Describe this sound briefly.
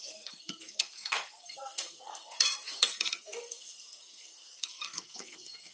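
A metal spoon clinking and scraping against a glass bowl of cuscuz with milk, in irregular clinks as bites are scooped up, with close-up chewing between them.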